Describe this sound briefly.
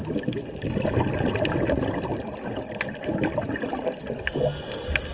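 Underwater sound of scuba diving: surging rumbles of exhaled bubbles and water moving past the camera housing.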